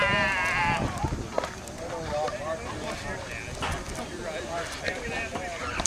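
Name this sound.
voices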